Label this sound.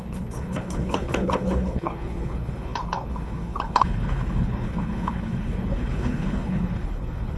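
road traffic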